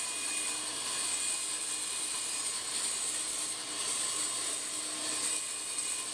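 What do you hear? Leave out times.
Large bandsaw running and resawing a curved mahogany bentwood lamination in half lengthwise: a steady cutting noise with a high hiss.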